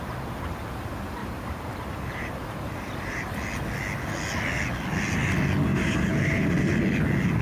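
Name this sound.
duck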